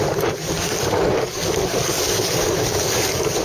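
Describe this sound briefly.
Strong wind buffeting the microphone in a loud, steady rush broken by frequent gusty blasts, over the rush and slap of choppy water.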